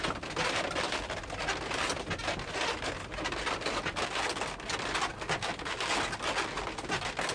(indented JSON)
{
  "title": "Rijksstraatweg, Schalsum, Nederland - Scharstumer molen @ work - inside",
  "date": "2013-02-04 15:59:00",
  "description": "You can see the Scharstumer mill while driving on the A31 from Frjentsjer to Ljouwert (Franiker > Leeuwarden) on your right hand. When i asked, the kind miller allowed me to record the hughe wooden mechanism while he started up the mill.",
  "latitude": "53.19",
  "longitude": "5.59",
  "timezone": "Europe/Amsterdam"
}